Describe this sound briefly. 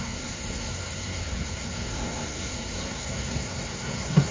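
Steam locomotive and its train of coaches passing at slow speed, with a steady hiss of steam throughout.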